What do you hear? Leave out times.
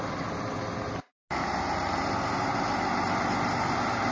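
SNCF TER Normandie regional multiple unit's engines running steadily at the platform.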